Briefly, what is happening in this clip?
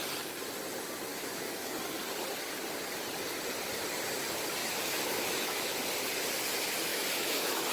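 Ocean surf breaking and washing up a sandy beach: a steady rushing wash that surges louder several times as waves crash.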